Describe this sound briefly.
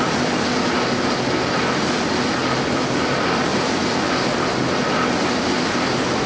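Old industrial power squaring shear running.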